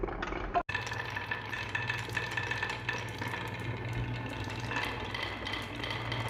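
Dozens of glass marbles rolling around a wooden spiral track and down wavy wooden slopes, a dense continuous rattle of rolling and clicking as they knock against the wood and each other. The sound cuts out for an instant about half a second in, then the clatter runs on.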